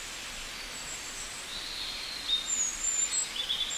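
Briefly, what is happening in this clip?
Small birds chirping and singing in many short, quick phrases, over a steady outdoor hiss.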